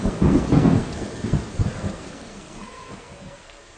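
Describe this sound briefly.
A roll of thunder over rain.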